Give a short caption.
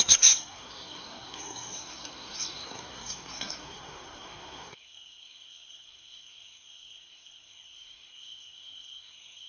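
A steady high-pitched insect drone, like crickets, runs throughout.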